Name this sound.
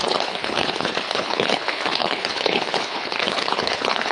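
rain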